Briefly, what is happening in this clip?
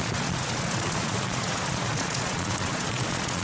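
Heavy rain falling steadily.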